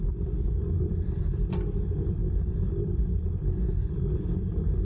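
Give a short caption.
Wind rumbling over the microphone of a handheld 360 camera carried on a moving bicycle.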